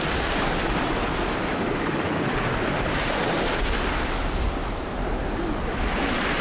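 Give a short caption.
Small Mediterranean waves breaking and washing up a sand-and-pebble shore.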